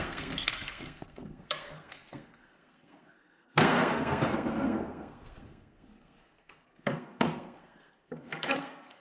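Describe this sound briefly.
Hammer and pry bar knocking and prying maple stair spindles and rail pieces loose: an irregular run of heavy wooden thuds and knocks.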